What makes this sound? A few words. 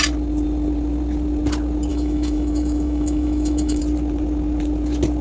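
spatula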